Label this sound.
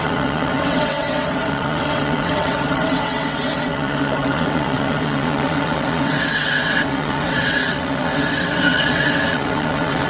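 wood lathe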